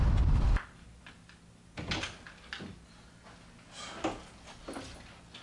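A short low rumble that cuts off suddenly under a second in. Then a quiet room with a few knocks and clicks as a door is opened and someone comes in.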